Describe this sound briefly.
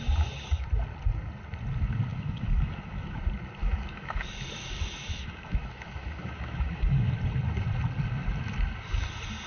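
Underwater scuba breathing.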